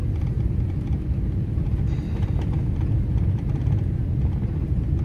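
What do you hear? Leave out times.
Steady low rumble of a jet airliner's engines and rushing air, heard inside the passenger cabin on final approach to landing.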